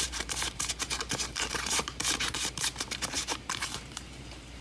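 Small packet of Sea-Monkeys water purifier crinkling and crackling as it is shaken and tapped to empty its crystals into a water-filled glass bowl, stopping about four seconds in.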